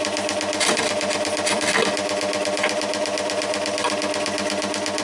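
Switzer 125 W 16-inch scroll saw running with no workpiece: the motor hums and the blade clatters up and down at an even rhythm of about eight strokes a second. There are two knocks near the middle, the second the louder.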